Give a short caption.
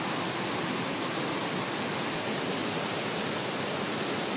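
Steady rushing water of a rocky forest stream, with a few light clicks and one sharp knock.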